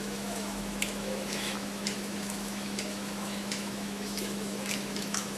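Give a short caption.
Fingers mixing rice with curry on a steel plate, with wet squishing and scattered sharp clicks of fingers against the plate, and chewing. A steady low hum runs underneath.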